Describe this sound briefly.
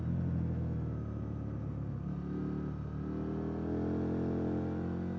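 KTM 890 Duke R's parallel-twin engine heard on board, revving up and dropping back again and again as the bike accelerates, shifts gear and rolls off through a run of bends.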